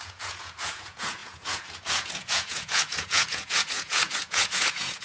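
Knife sawing back and forth through the tough leaves of a globe artichoke to cut off its top, a rasping crunch at about three strokes a second, louder from about one and a half seconds in.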